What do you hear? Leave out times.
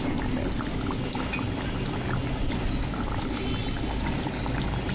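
Beef curry bubbling at a slow simmer in a metal pot, a steady wet simmering with many small pops.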